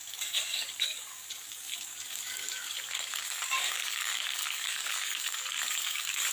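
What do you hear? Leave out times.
Spice paste sizzling in hot oil in a steel wok, stirred with a metal spatula that scrapes and knocks against the pan.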